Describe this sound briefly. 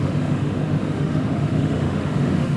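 Heavy truck's diesel engine running on the move, with tyre and road noise.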